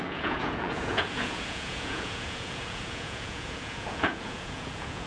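Steady hissing noise of a passenger train standing at the platform, with a few sharp knocks: one at the start and another about three and a half seconds in.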